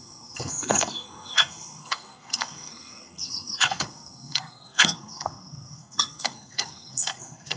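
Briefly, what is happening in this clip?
Great spotted woodpecker at a wooden seed feeder: a series of sharp knocks and clicks.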